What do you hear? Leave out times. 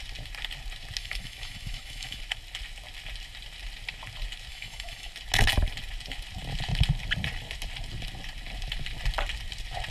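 Underwater sound heard through a camera housing: a steady crackling hiss with scattered sharp clicks.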